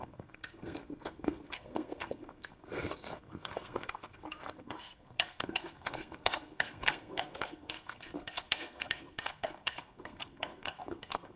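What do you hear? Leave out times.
Eating at a table: cutlery clicking and clinking against dishes in many quick, irregular taps, with chewing mixed in.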